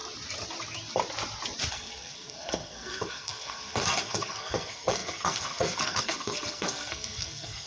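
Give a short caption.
Irregular clatter of a cooking utensil knocking against a pot, in clusters of sharp knocks, while swallow is being prepared.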